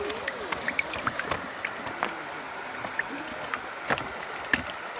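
Water splashing and dripping around a clear plastic fish trap as it is lifted out of a shallow river, with many small, irregular splashes and drips over a steady wash of water.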